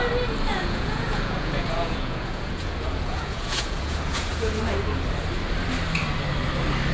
Sec., Dihua St., Datong Dist., Taipei City - walking in the Street
Traditional street, Traffic sound
Datong District, Taipei City, Taiwan